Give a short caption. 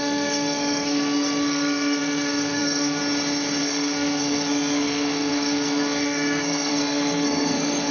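Router spindle of a Wadkin UX CNC machining centre running, with a steady high whine over a loud hiss while cutting wood.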